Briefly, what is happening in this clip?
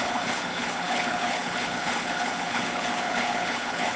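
Drill press motor running steadily while a small twist drill bores tap-drill holes for a 6-32 tap into an aluminium pin.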